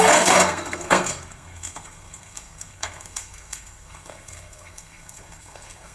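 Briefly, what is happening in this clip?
Metal kitchenware clattering.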